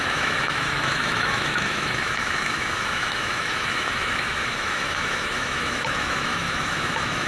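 Riding a motorcycle through heavy rain on a wet road: a steady hiss of rain, wind and tyre spray with a low engine hum underneath. Scattered light ticks of raindrops hit the helmet camera.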